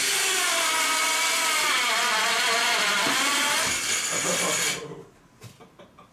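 Harbor Freight electric winch motor driving the go-kart's chain in reverse, pushing the kart backwards up a slight incline and over a lip. It runs with a loud whine whose pitch sags and recovers under the load, then cuts off suddenly about five seconds in, followed by a few faint clicks.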